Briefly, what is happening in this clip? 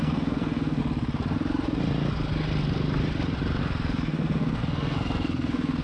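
Trail motorcycle's engine running through the whole stretch, its pitch shifting up and down with the throttle.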